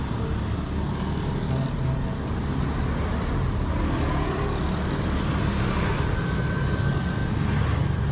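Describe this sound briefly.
Street traffic: vehicle engines running and passing, a steady low rumble of road noise.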